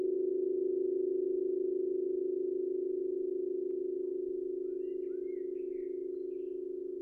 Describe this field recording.
On your way at Hoscheid Klangwanderweg - sentier sonore, in the forest you can find this sound object by Michael Bradke entitled Röhrenglockenreihe. Its an instrument consisting of a group of steel tube hanging in a wooden frame, that can be played with a rubber ball sticks. Hoscheid, Klangobjekt, Röhrenglocken, Auf dem Klangwanderweg von Hoscheid. Im Wald findest du dieses Klangobjekt von Michael Bradke mit dem Titel Röhrenglockenreihe. Es ist ein Instrument, das aus einer Gruppe von gestimmten Stahlröhren besteht, die in einem hölzernen Rahmen hängen und wird mit einem Gummistock gespielt. Mehr Informationen über den Klangwanderweg von Hoscheid finden Sie unter: Hoscheid, élément sonore, tuyaux sonnants, Cet objet de Michael Bradke intitulé les Tuyaux Sonnants se trouve sur le Sentier Sonore de Hoscheid, dans la forêt. C’est un instrument composé d’un groupe de tubes en acier suspendus dans un cadre en bois sur lequel on joue avec des petits marteaux en caoutchouc.